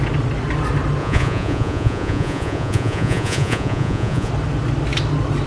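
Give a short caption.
A metal kitchen scoop scraping cooked acorn squash flesh from the shell and knocking it into a skillet: scattered short scrapes and clicks.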